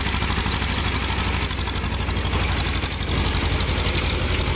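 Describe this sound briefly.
TAFE 30 DI tractor's three-cylinder diesel engine running steadily under load, pulling a rotavator through the mud and water of a flooded paddy field.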